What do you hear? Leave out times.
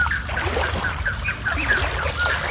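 Legs wading and splashing through shallow river water as a scoop net is swept along.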